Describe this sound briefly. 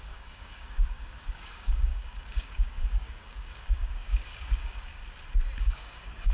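Floodwater sloshing around something moving through it.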